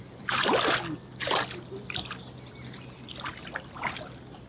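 Swimmers splashing in lake water: irregular splashes, the loudest just over half a second in and another about a second later, then smaller ones.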